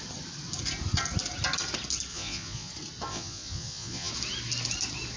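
Small wood fire crackling as its sticks are poked and shifted, with an animal calling briefly about one and a half seconds in and a bird chirping a quick run of short notes about four and a half seconds in.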